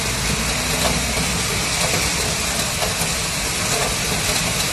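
Steady rain falling over a city, with the low rumble of distant street traffic beneath it and faint scattered ticks of drops.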